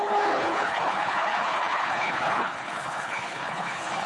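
A CSX freight locomotive's air horn, a chord of several steady tones, cuts off under a second in. A steady rushing noise of the approaching train follows.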